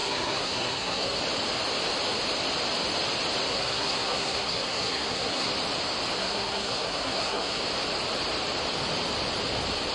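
Heavy rain pouring down over floodwater: a loud, steady rushing hiss with no breaks.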